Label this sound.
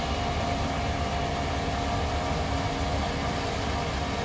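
combine harvester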